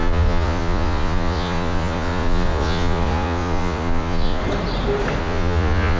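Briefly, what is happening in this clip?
City street traffic.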